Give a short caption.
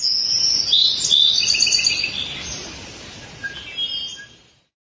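Recorded birdsong.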